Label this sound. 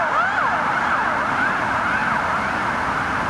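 siren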